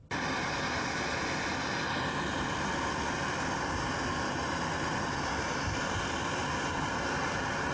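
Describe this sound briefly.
Handheld gas torch burning with a loud, steady rushing hiss while its flame heats an aluminum tube joint for brazing.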